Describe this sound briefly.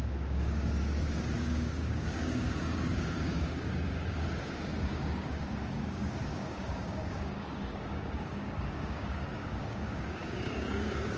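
Road traffic passing close by.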